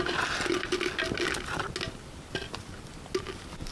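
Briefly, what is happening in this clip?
Roasted insects being scraped by hand out of a blackened pan and tipped into a clay pot.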